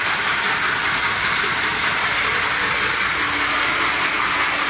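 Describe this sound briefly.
Core drill running and cutting through a panel roof: a steady, loud hissing grind with a faint motor hum underneath.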